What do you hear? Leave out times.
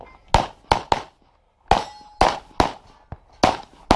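Handgun shots fired in a string of about fifteen, many in quick pairs with short pauses between.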